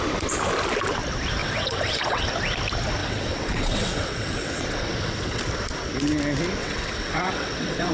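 Spinning rod and reel being cast and retrieved: a brief swish of line about four seconds in, a single sharp click near six seconds as the bail snaps shut, then a faint steady whine of the reel being wound. Faint voices murmur in the background.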